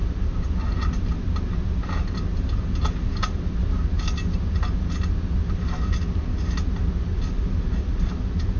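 Scattered small metallic clicks and taps of M5 screws and an aluminium angle bracket being handled and started by hand into an aluminium extrusion bed frame, over a steady low hum.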